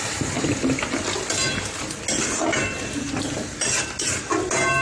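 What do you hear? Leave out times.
A spatula scraping and knocking around a kadai as a curry is stirred, in repeated strokes, with the food sizzling in the pan beneath.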